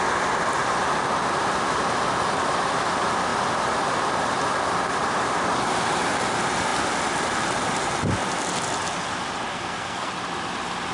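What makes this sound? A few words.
rain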